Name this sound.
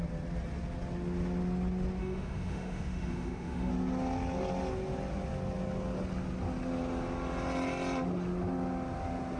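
car engine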